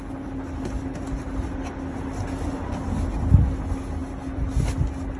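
Rustling and soft handling of a stroller's fabric canopy worked by hand, with a few light knocks, over a steady low hum.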